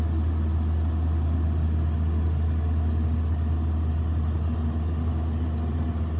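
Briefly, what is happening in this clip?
Bobcat 334 mini excavator's diesel engine running steadily as the machine digs in a gravel pile. A higher tone rises over the engine and drops away again several times as the machine is worked.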